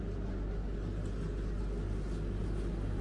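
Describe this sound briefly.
A steady low engine rumble and hum.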